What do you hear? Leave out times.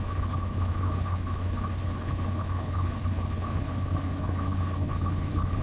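Steady low engine hum, like a motor idling.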